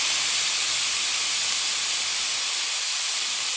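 Bottom round roast searing in an oven-preheated cast iron pan: a steady sizzle that slowly eases off.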